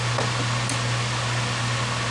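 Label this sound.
hum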